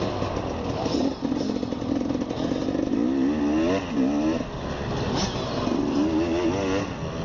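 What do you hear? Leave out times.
KTM enduro motorcycle engine revving up and down as the bike is ridden off-road, heard from a camera mounted on the bike, its pitch rising and falling with the throttle.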